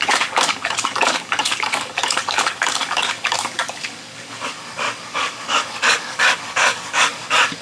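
American bully dog lapping water quickly from a plastic bowl, about five laps a second. About halfway through it lifts its head and pants in a slower rhythm, out of breath from running fetch.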